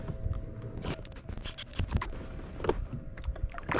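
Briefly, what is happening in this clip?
Water splashing and scattered clattering knocks as a hooked bass is landed.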